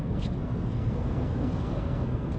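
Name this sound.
wind noise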